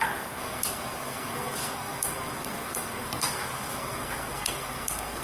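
A small tactile pushbutton on a breadboard clicking as it is pressed and released about ten times at an uneven pace, switching an LED on and off. The clicks are short and sharp over a steady low hum.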